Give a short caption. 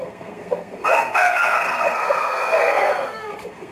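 Broiler breeder chickens clucking.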